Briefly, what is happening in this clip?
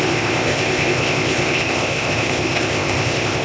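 A machine running steadily, giving a constant low hum with a steady higher tone above it, unchanging throughout.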